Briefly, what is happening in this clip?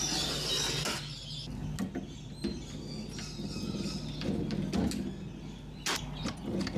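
Hand work on thin aluminium strip.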